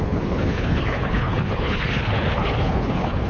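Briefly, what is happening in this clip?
Steady, loud wind rush over the microphone mixed with the rumble of skateboard wheels rolling fast on asphalt, as a downhill skateboard racer bombs a hill at speed.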